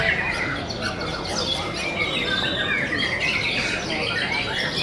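White-rumped shama singing in rapid, varied phrases, overlapping with a dense chorus of other caged songbirds.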